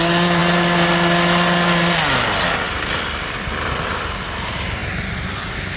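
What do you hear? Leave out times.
Small engine of a Husqvarna handheld power tool, used for power-raking gravel out of a lawn, running at high steady revs.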